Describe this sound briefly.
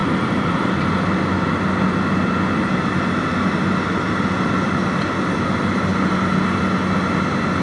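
Steady engine-and-propeller drone of a small high-wing propeller aircraft in cruise, heard inside the cabin, with a low hum and a higher whine over rushing air noise.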